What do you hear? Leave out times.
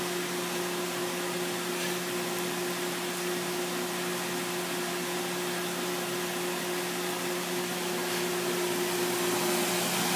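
Steady hum of a kitchen appliance fan.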